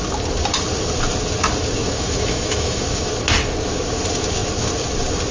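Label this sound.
frying pan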